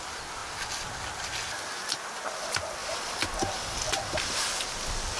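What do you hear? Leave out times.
Short sawn log rounds knocking against each other as they are handled.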